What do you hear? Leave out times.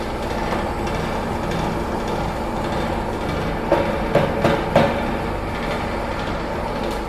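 Table saw motor running steadily.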